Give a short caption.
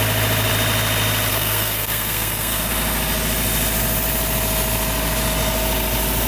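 Deutz diesel engine of an Ingersoll Rand portable air compressor running steadily.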